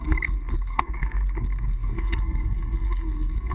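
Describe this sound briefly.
Riding noise from a mountain bike picked up by a GoPro's microphone: a steady low wind rumble on the mic, with scattered clicks and knocks from the bike rattling as it rolls.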